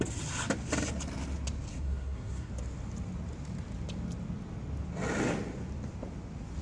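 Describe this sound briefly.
Longboard wheels rolling over a concrete court with a steady low rumble, scattered clicks, and two louder noisy bursts.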